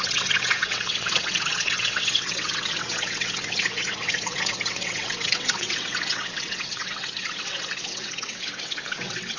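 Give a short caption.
Small terrarium waterfall trickling and splashing steadily over rock, with a steady low hum underneath.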